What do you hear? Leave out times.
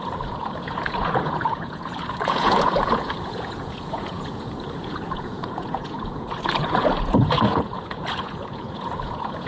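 A wooden paddle pulling through the water beside a small outrigger canoe.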